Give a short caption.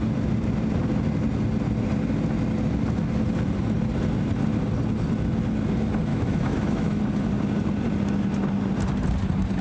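Boeing 737-900ER's CFM56 jet engines and airflow heard from a window seat in the cabin through landing: a steady rumble with a hum that drops slightly in pitch and fades after touchdown.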